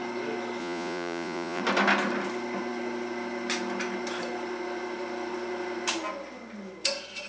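Wood lathe running at its lowest speed with a steady hum while a drill bit in the tailstock chuck bores into a spinning holly blank, with a burst of cutting noise about one and a half seconds in and a few sharp clicks. Near the end the hum falls in pitch as the lathe spins down.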